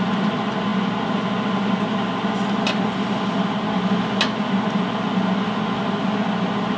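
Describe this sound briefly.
Welder laying short tack welds on the steel tab of a dipstick tube.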